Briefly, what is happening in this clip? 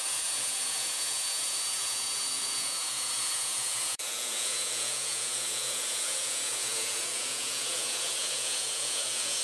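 Parrot AR.Drone quadcopter in flight, fitted with its indoor hull: its four motors and propellers make a steady, high-pitched whir.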